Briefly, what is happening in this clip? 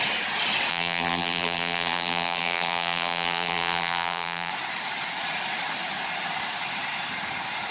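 Shatabdi Express passenger coaches passing at speed, their wheels clattering over the rail joints in repeated loud pulses.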